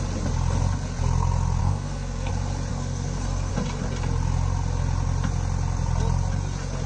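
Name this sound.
backhoe loader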